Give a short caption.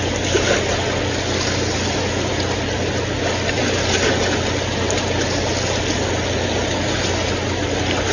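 Steady rush of a fast-flowing river, with a constant low rumble underneath.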